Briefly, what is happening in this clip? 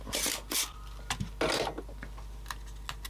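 Small plastic-and-metal parts of a CD player mechanism being handled, with sharp clicks and knocks as the unit and its circuit board are gripped and lifted.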